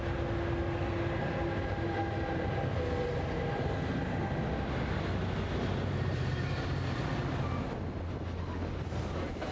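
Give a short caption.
New Jersey Transit commuter train running along a station platform: a steady low drone and wheel-on-rail noise.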